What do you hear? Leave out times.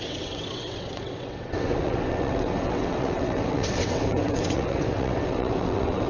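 Electric angle grinder cutting through a link of steel chain.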